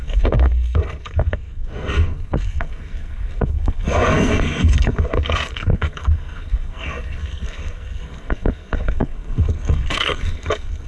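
Seawater splashing and sloshing around a foam surfboard as a surfer paddles through choppy water, with many irregular sharp splashes over a low rumbling wash.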